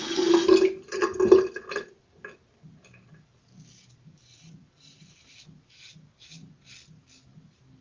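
A tap running into the sink stops about half a second in, with a few drips and splashes after. Then a RazoRock Gamechanger .68-P double-edge safety razor scrapes through the lather on the cheek and neck in a series of short, faint strokes.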